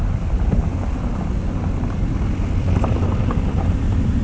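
Wind buffeting the camera microphone: a steady low rumble with a faint airy hiss over it and a few faint ticks.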